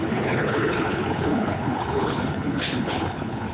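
A bird calling in low, soft notes over a steady street background hum, with two short sharp clicks about two and a half seconds in.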